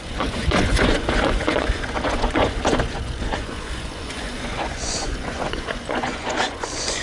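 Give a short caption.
Mountain bike descending rough dirt singletrack: tyres rolling over dirt and rock, with frequent sharp rattles and knocks as the bike hits bumps.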